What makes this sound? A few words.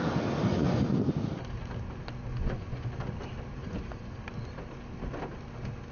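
siren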